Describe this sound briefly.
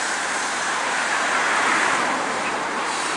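Road traffic.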